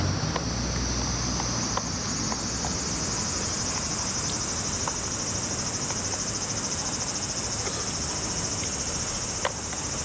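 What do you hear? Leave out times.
Steady high-pitched chirring of insects throughout, with a few brief eating sounds from noodles being eaten with chopsticks out of a plastic tray.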